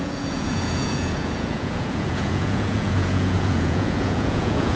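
Electric street tram running at a stop. A high whine of several pitches fades out in the first second and a half. From about three seconds in a low steady hum builds under the rumble.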